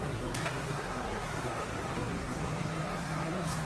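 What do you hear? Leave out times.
Steady machine noise: a low hum with a thin, constant high whine over it and no breaks.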